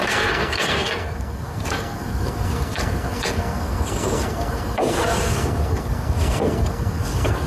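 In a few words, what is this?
drilling rig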